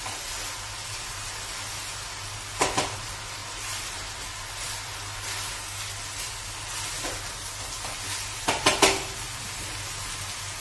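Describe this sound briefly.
Zarda (sweet saffron rice) sizzling in a pan over a high gas flame as the last of its sugar syrup cooks off.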